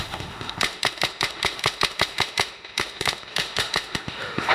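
Paintball marker firing a rapid string of about fourteen shots, roughly five a second, with a short break partway through.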